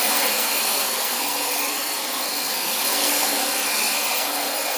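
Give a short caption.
Dyson upright vacuum cleaner running continuously, a steady motor whine over rushing air, vacuuming Zorb dry carpet-cleaning compound out of the carpet.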